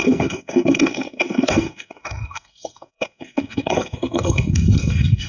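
Puppies play-fighting on a blanket: scuffling and rustling with scattered sharp clicks and knocks, the sharpest about one and a half seconds in. A low rumble runs through the last second and a half.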